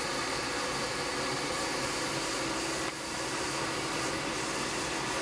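Steady rush of air streaming past a glider's cockpit canopy in flight, with a faint steady hum beneath it.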